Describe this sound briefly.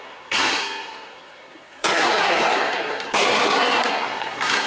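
Fireworks going off: five sudden bangs.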